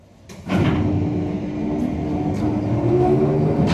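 Zamperla Demolition Derby ride machinery running: a steady rumble and shifting hum from the turning platforms and rolling guide wheels, which comes up from silence in the first second. Several sharp metal clacks sound over it.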